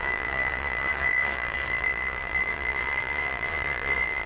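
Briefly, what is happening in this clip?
Boeing 747-400F freighter's four jet engines at takeoff thrust.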